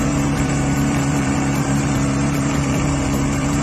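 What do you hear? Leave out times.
Outboard motor running steadily at speed, a constant engine hum that holds one pitch, over the rush of water churned up in the boat's wake.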